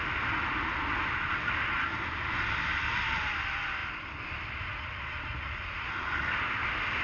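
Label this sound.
wind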